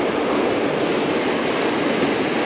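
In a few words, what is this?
river rapids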